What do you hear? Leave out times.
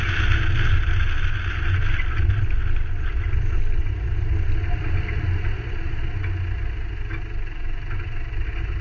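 Ford Ranger 4WD driving along a forest track: a steady, loud low rumble of engine, tyres and running gear.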